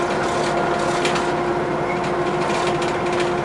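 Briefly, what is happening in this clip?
City route bus driving, heard from inside the passenger cabin.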